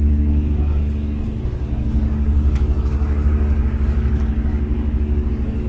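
Tugboat's diesel engine running steadily: a low, even hum with a fast, regular pulse.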